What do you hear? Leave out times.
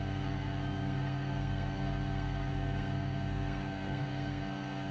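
Paramotor engine and propeller running at a steady throttle in flight, an even droning hum, with wind rumbling on the microphone.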